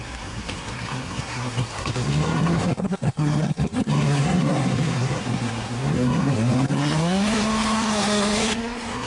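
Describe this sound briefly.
Jet ski engine revving and pulling away, its pitch climbing and dropping with the throttle, over a loud rushing noise.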